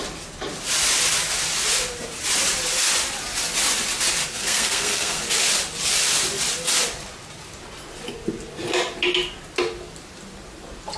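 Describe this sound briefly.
Blended cucumber being strained through a fine mesh sieve into a plastic jar.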